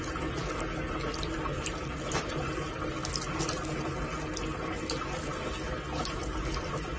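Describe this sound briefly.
A tap running steadily into a sink basin, its stream splashing over the head of a cat drinking from it, with a few small ticks.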